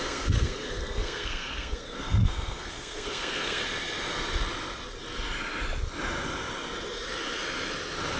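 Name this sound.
footsteps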